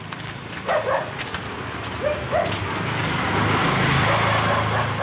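A motorcycle passes close by, its engine growing louder to a peak about three and a half seconds in and easing off near the end. Earlier, a dog barks twice.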